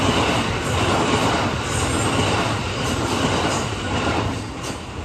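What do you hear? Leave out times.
Electric commuter trains passing at speed.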